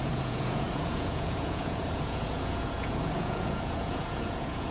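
Semi truck's diesel engine running steadily at low speed as the tractor-trailer pulls forward, heard from inside the cab.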